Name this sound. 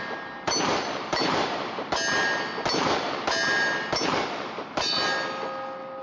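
pistol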